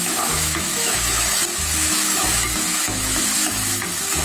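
Split moong dal and chopped onion sizzling in hot oil in a pressure pan, stirred and scraped around the pan with a spatula. This is the dal being roasted in the oil until it smells fragrant.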